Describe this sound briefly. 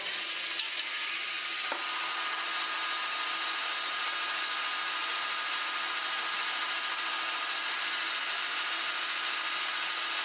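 Metal lathe taking a turning cut on a welded-up steel PTO gear shaft: a few clicks.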